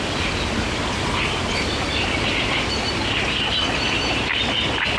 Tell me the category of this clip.
Soundscapes > Nature